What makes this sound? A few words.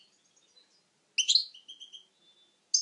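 goldfinch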